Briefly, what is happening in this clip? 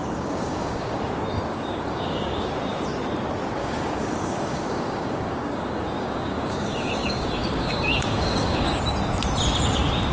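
Small birds chirping and singing over a faint, steady outdoor hiss.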